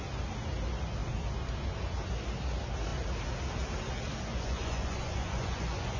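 Floodwater rushing fast through a street: a steady, loud rush of water noise with a heavy low rumble underneath.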